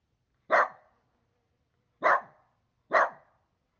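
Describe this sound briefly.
Dog barking.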